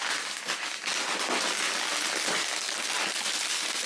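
Packaging crinkling and rustling continuously as wrapped clothing is pulled out of a shipping box by hand.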